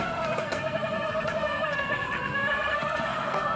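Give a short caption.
Battery-powered toy ride-on motorcycle's electric motor whining as it drives.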